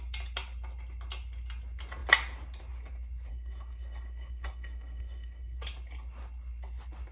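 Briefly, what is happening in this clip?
Scattered small clicks, taps and light rattles of metal and plastic parts being handled and fitted at the rear of a Can-Am Ryker.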